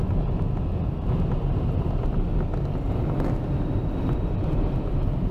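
A car driving at road speed, heard from inside the cabin: a steady low rumble of road and engine noise.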